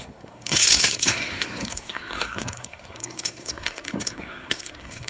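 Handling noises as a hooked largemouth bass is unhooked: a loud burst of rustling about half a second in, then scattered small clicks and rattles.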